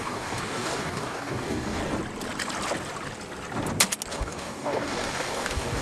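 Small boat under way through choppy sea, its motor humming low under the rush of water against the hull and wind on the microphone. A sharp knock about three and a half seconds in.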